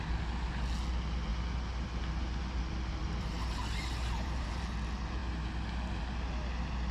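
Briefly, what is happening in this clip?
Steady low rumble throughout.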